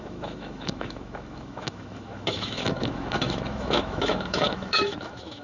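Fried noodles being slurped and chewed up close, with a metal spoon and fork clinking and scraping on a steel plate. Sharp clicks come throughout, with a longer stretch of slurping in the middle.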